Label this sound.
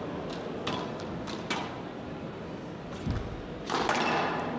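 squash ball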